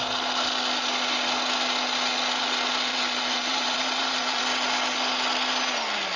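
Electric mixer grinder running steadily with a small steel jar of dry-roasted whole spices being ground to powder, its motor humming under a dense grinding rattle. About five and a half seconds in it is switched off and the motor winds down, its pitch falling.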